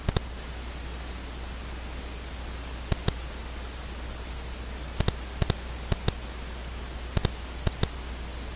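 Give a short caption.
Computer mouse button clicks, each a quick press-and-release pair, a dozen or so at uneven intervals.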